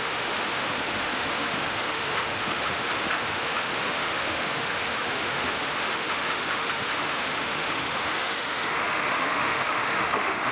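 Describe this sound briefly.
Steady rushing of water flowing through an ice-passing channel, carrying slabs of ice along.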